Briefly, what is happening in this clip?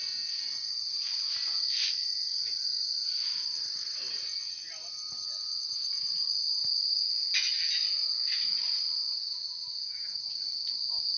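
Night chorus of crickets trilling steadily in one high, even tone, with a few faint clicks.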